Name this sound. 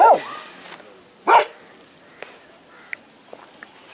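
dog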